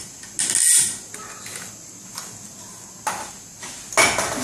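Metal parts of a brush cutter being handled during disassembly: short clinks, clatters and scrapes of metal against metal and the tiled floor, the loudest about a second in and another bunch near the end.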